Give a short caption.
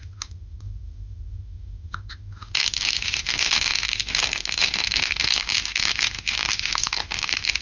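Crinkly plastic bag of foam beads being handled and the beads shaken out into slime.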